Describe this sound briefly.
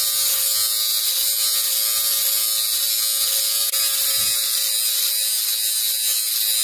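Electric beard trimmer buzzing steadily as it trims the moustache and the stubble under the lower lip.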